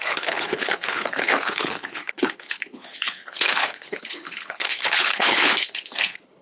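Plastic anti-static bag crinkling and rustling as a motherboard is unwrapped from it, in irregular bursts that die down about six seconds in, with one last short rustle near the end.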